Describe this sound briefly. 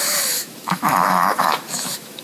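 A small dog making short, uneven vocal noises and scuffling as it plays with a kitten.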